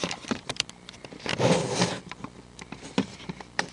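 Handling noise on a camcorder's microphone: scattered clicks and knocks, with a brief rustling swell about one and a half seconds in.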